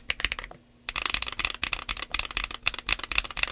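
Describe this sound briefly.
Fast typing on a Drop ALT high-profile mechanical keyboard fitted with Akko Lavender switches and SA-profile Oblotzky keycaps: a dense run of keystroke clacks.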